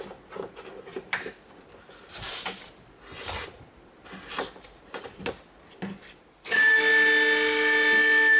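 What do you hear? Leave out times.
Rustling, scraping and light knocks of cable and hands working inside a car's boot trim.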